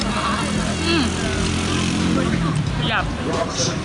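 Voices of people at an outdoor eating area, with a short higher-pitched voice about three seconds in, over a steady low drone.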